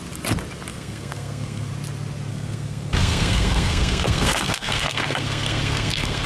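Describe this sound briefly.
A car tyre rolling slowly over objects and crushing them, with sharp cracks, crunches and crackles over the low hum of the car's engine. The sound changes abruptly several times from one short take to the next.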